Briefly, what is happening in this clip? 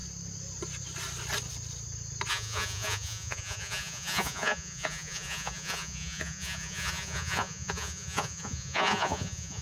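Hollow bamboo poles knocking and clattering as they are set down side by side on a log frame, a few sharp knocks standing out among lighter clicks. A steady high-pitched insect drone runs underneath.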